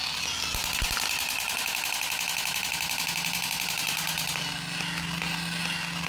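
Battery-powered crawling soldier toy firing its machine-gun sound, a rapid even rattle of about ten shots a second that starts just under a second in and stops after about four seconds. The toy's small motor whirs steadily under it as the figure crawls, with a few single clicks near the end.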